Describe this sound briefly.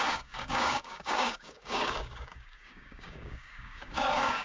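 Rusty shovel blade scraping packed snow and ice off a concrete step, in runs of three to five quick strokes with short pauses between.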